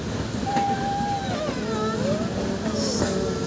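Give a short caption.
Indian Railways passenger coaches rolling past close by, with a steady rumble of wheels on the rails.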